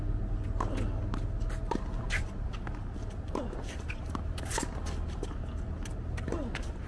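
Tennis ball strikes in a rally: a sharp pop about one and a half seconds in, then the loudest crack about four and a half seconds in as a flat backhand is hit near the microphone. Shoe scuffs on the hard court and a steady low rumble run underneath.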